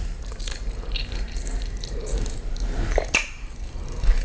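Close-miked wet mouth sounds of someone biting and sucking on a giant gummy bear: scattered sticky smacks and clicks, one sharper click a little after three seconds in.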